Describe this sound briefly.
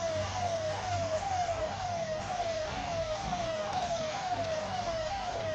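A warning siren sounding without a break, a fast run of short falling tones repeating evenly, typical of a railway level-crossing alarm.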